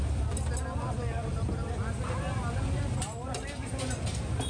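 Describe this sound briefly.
Busy street-food market hubbub: many voices talking over a low engine rumble from traffic that swells and fades, with scattered short clicks.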